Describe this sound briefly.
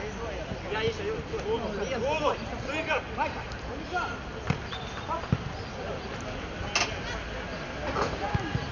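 Football players calling and shouting across the pitch, with sharp thuds of the ball being kicked now and then.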